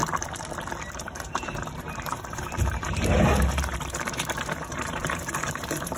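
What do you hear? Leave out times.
A pot of chicken soup in red broth boiling, a steady dense bubbling and popping.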